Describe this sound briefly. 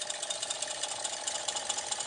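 Wilson Bros. toy steam engine, a small vertical-boiler model, running steadily at speed with a rapid, unbroken patter of beats. It drives belt-driven tin workshop models that clatter along with it.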